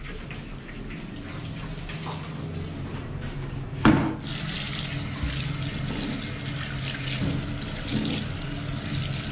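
Tap water running into a sink while a bunch of purslane is rinsed under it by hand. There is one sharp knock about halfway through, and after it the water runs louder.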